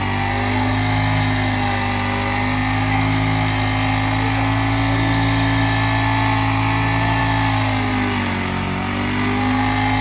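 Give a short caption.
Backpack brush cutter's small petrol engine running at high speed.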